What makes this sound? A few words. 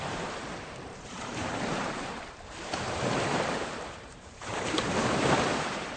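surf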